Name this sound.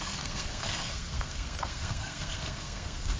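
water splash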